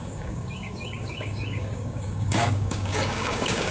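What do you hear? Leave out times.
A 45-pound Hoyt Pro Defiant compound bow fired.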